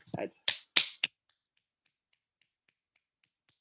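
A few sharp finger snaps in quick, even succession about a second in, beating out a regular rhythm, then near silence broken only by a few faint ticks.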